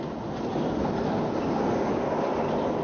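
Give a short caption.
SMRT C151 train running at speed, heard from inside the carriage: a steady rumble of wheels on rail.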